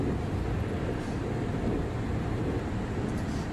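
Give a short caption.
Inside the cabin of a Taiwan Railways EMU3000 electric multiple unit running at about 100 km/h: a steady low rumble of wheels on rail.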